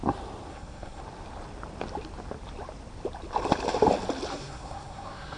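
A hooked barbel, close to the bank, thrashing at the surface in a short burst of splashes about three and a half seconds in. Light knocks and ticks around it.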